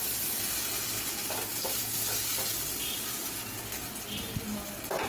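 Potato pieces and spice paste sizzling in a frying pan with water just poured in, while a wooden spatula stirs and scrapes through them; the sizzle eases a little, and there is a sharp knock about five seconds in.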